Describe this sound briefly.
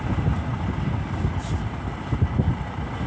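Semi-truck's diesel engine running at low speed as the tractor-trailer creeps through a cone course, heard from across the lot with wind gusting on the microphone.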